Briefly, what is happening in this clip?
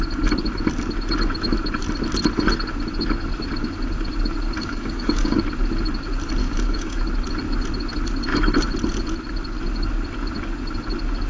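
Subaru Baja driving along a gravel road, heard from a camera on its roof rack: a steady rumble of engine, tyres on gravel and wind, with scattered small clicks and knocks.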